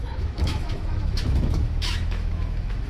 Fatih/Istanbul, Turkey - Wood Carrier
Man transporting wood on cart.Voices. Binaural recording, DPA mics.